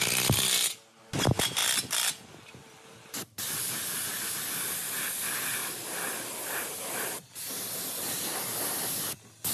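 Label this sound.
spray paint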